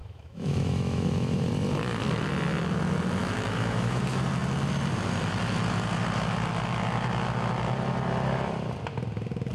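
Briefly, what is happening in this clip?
Sport quad engines revving hard through the gears as ATVs drag race up a sand hill. The engine pitch climbs in steps with each shift and falls away, over several runs with short breaks between.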